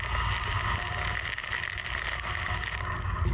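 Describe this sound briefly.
ONA AB35 wire EDM flushing and filling its work tank with deionized water: a steady rush of water over a machine hum.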